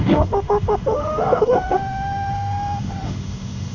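Hen clucking in a nesting box: a quick run of short clucks, then one long drawn-out call of about two seconds. The hens are sitting on freshly laid eggs and are upset at being approached.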